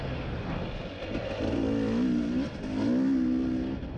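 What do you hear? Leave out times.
2020 KTM 300 EXC's single-cylinder two-stroke engine, loud, its pitch rising and falling again and again as the throttle is opened and shut while the bike is ridden.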